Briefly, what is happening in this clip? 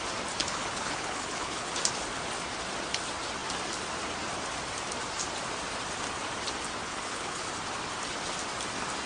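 A steady, even hiss with scattered faint ticks throughout, like rain falling on a surface.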